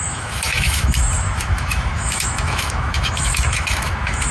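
Sparse light clicks and rattles of a Minn Kota trolling motor's control head and wiring being handled and fitted onto the top of the shaft.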